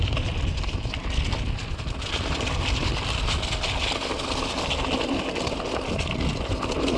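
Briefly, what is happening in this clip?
2018 Giant Stance 2 full-suspension mountain bike ridden on a dirt trail: a steady rumble and rattle from the knobby tyres and frame over the ground, mixed with wind on the microphone.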